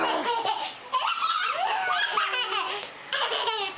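A toddler laughing, in three bouts with short pauses between.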